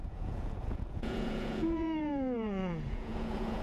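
Wind and road rush on the microphone of a motorcycle at speed. From about a second in until near the end a louder band of noise joins it, and a tone falls steadily in pitch by about an octave.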